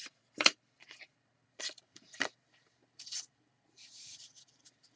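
Trading cards being handled and flipped through one by one: several short swishes and taps as the cards slide against each other, with a longer soft rustle about four seconds in.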